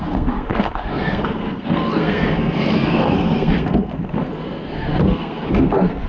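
Electric motor of an RC scale rock crawler whining, rising and falling in pitch with the throttle, then two sharp knocks in the second half.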